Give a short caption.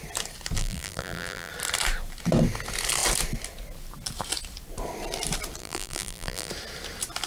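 A foil trading-card pack wrapper torn open and crumpled: a string of crinkly rips and rustles.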